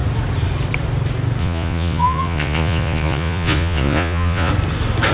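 Outdoor ambience: a steady low rumble with scattered light clicks and taps, and one short rising chirp about one and a half seconds in.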